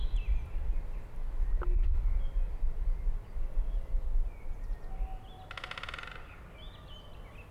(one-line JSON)
{"title": "Rue du Maquis, Strasbourg, France - Ecole Ampère - Birds at the back of the Schoolyard", "date": "2018-04-06 14:59:00", "description": "Some stork birds at the back of the schoolyard.", "latitude": "48.56", "longitude": "7.78", "altitude": "141", "timezone": "Europe/Paris"}